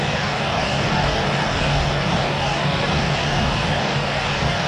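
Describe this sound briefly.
Steady cabin noise of a Boeing 737-700 with its CFM56-7B turbofans running: an even rush of engine and air noise over a constant low hum.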